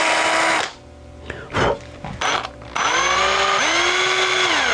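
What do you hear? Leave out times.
Cordless drill running in two bursts as it bores into a small wooden crankbait body.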